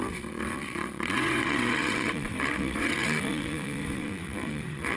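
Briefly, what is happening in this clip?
Motocross dirt bike engine heard from on board at race pace, its pitch rising and falling over and over as the rider opens and closes the throttle and shifts through the gears, with sharp knocks and clatter from the bike over the rough track.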